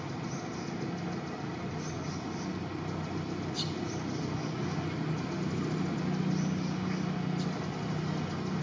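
Steady low engine-like hum over a background of noise, slightly louder in the second half, with two brief high ticks about three and a half and seven and a half seconds in.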